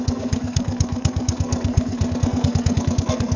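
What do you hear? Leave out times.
Three-wheeler ATV's single-cylinder engine idling with an even putter.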